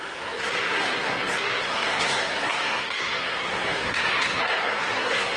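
Live ice hockey rink sound: skates scraping and hissing on the ice, with scattered sharp clacks and knocks from sticks, puck and boards, over a murmur of spectators.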